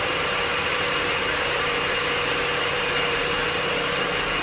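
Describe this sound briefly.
CNC wood turning lathe machining a spinning stair-handrail blank: the motor-driven tool head runs along the wood in a steady, loud mechanical whir with a hiss of cutting.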